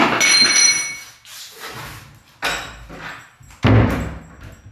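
A wooden door with a newly fitted handle lock being shut. In the first second there is a metallic jangle with ringing tones from the lock hardware and the keys hanging in it, then about four seconds in a heavy thud as the door closes.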